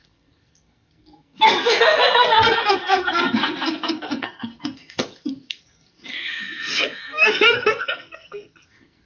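A woman laughing hard with food in her mouth, a fast run of pulses starting about one and a half seconds in, then a second burst of laughter about a second and a half later.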